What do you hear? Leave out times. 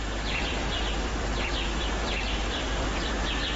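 Small birds chirping in the background, short high chirps coming in quick little groups, over a faint steady low hum.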